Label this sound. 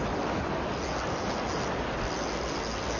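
surf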